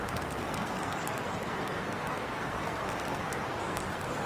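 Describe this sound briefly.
Steady outdoor lakeside ambience: an even rushing noise with a few faint high ticks.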